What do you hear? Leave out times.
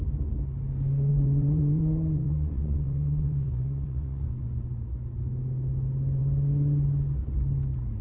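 Maserati GranTurismo's V8 engine driving along over a low road rumble.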